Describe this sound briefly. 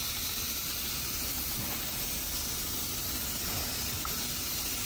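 Cleaning foam fizzing steadily on a car door panel as its bubbles pop, a constant hiss, with a few faint brief touches as a gloved finger draws through the foam.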